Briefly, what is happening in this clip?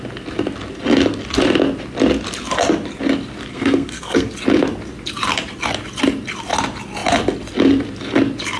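Clear ice cubes crunched between the teeth.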